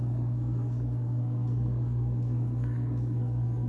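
A steady low hum with faint background noise, unchanging throughout.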